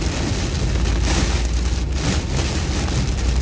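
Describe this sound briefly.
Heavy rain hitting a moving car's roof and windshield, heard from inside the cabin, over a steady low rumble of tyres on the wet road.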